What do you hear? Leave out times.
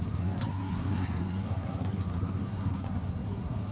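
Motorcycle engines running steadily.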